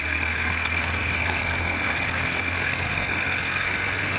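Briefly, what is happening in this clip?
Quarter midget race car's small single-cylinder engine running at racing speed, heard close from the driver's helmet.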